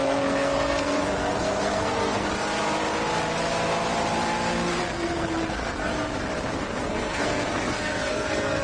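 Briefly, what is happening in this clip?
Porsche 911 ST racing engine, a 2.5-litre air-cooled flat-six, running hard under race load.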